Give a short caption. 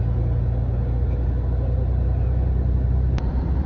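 Bus engine and road noise.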